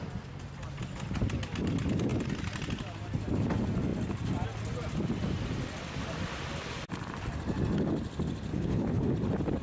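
Indistinct voices over the steady noise of a running engine, with a single sharp click about seven seconds in.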